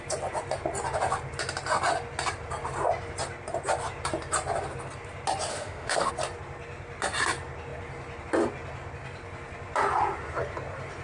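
A metal spoon scraping and knocking against a metal bowl and a large aluminium pot as boiled rice is tipped into simmering milk and stirred, with a few sharper clanks in the middle.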